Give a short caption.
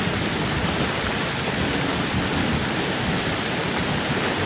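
Steady rain falling in a thunderstorm, an even hiss.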